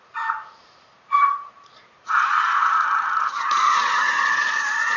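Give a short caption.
Small Novie toy robot driving across a wooden floor in its car trick.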